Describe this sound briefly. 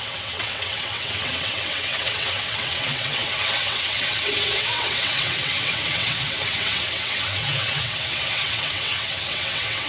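Sauce sizzling and bubbling in a hot wok, just poured over sautéed garlic and chili, with a spatula stirring it now and then.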